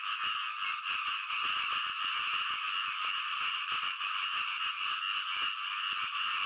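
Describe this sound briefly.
A dense chorus of khiat i-mo frogs: males calling for mates after rain. Many overlapping calls run on without a break.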